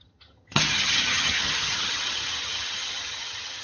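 Air hissing out of a high-pressure road bike tyre through its held-open valve as the tyre is deflated. The hiss starts suddenly about a second in and slowly weakens as the pressure drops.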